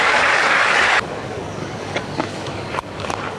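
Stadium crowd applauding and cheering a six, cut off abruptly about a second in. Then quieter ground noise with a few sharp knocks, the strongest about three seconds in being the cricket bat striking the ball.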